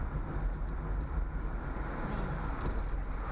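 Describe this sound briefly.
Steady road and engine noise inside a car's cabin, cruising at a constant speed, with a low rumble underneath.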